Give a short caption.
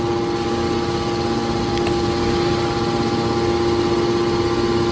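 Hydraulic baler's electric motor and pump unit running with a steady hum of several fixed tones that hold the same pitch and loudness.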